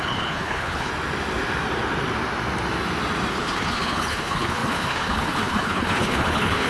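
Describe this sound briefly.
Road traffic going by, with a low rumble building as a vehicle passes.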